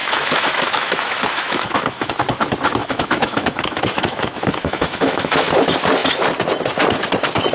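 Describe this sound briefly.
A long-handled digging tool striking and scraping into packed sandy earth, with loose soil falling away.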